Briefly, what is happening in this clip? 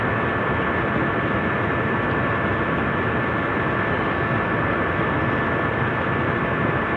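Steady background hiss with two faint, steady high-pitched tones running under it and no distinct event: the recording's room tone and noise floor.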